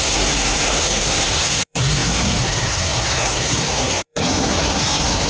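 Whole masala-coated red snapper frying on a hot flat griddle (tawa): a steady sizzling hiss of fish in oil, cut off twice for an instant, about two and four seconds in.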